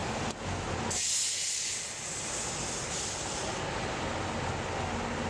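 Diesel engine of an 8x8 off-road trial truck running under load, a steady low hum. About a second in, a loud hiss starts and lasts a couple of seconds.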